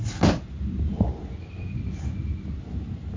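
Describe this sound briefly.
Fine-tip Sharpie pen drawing on paper: short scratchy strokes and small ticks as the tip lifts and touches down.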